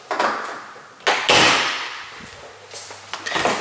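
Interior door being handled: a short brushing sound, then a loud sudden clunk about one and a half seconds in that fades over about a second, with a smaller knock near the end.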